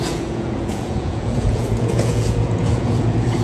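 A steady low machine hum, with a few faint scattered rustles.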